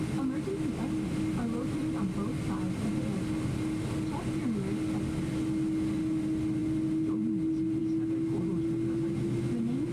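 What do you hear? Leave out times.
Cabin noise of a Boeing 777-200 taxiing.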